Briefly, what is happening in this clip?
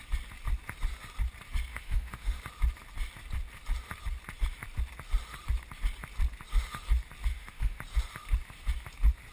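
A runner's stride heard through a body-worn GoPro.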